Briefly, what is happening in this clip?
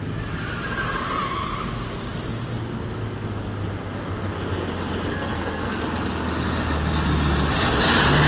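Vehicle engine running as a car drives, the sound slowly getting louder.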